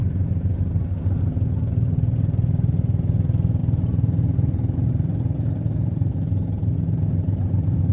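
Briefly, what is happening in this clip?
A small engine running steadily.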